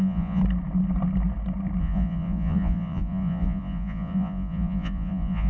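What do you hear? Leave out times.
Off-road vehicle engine running at a fairly steady pitch over a rough dirt track, with a heavy low rumble and loudness rising and falling over the bumps.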